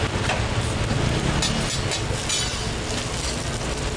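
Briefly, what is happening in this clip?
Steady low rumble with crackling sizzle: scallion pancakes frying on a street-stall griddle.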